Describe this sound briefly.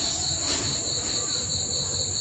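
Insects trilling steadily in the background: a continuous high, finely pulsing trill that never breaks.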